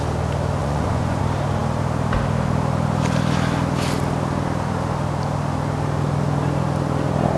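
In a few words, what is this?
engine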